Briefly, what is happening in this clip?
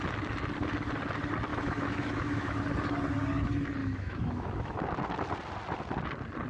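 Outboard motor pushing a speedboat at speed.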